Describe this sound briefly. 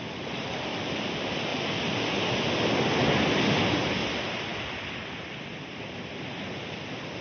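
Ocean waves washing on a shore.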